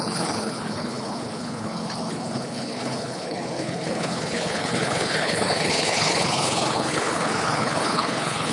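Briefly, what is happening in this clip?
A small engine running steadily.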